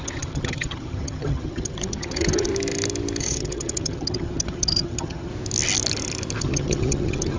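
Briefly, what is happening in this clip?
Fishing reel ratcheting and clicking while a big smallmouth bass is reeled in, with the clicks coming in thick runs, over a low rumble.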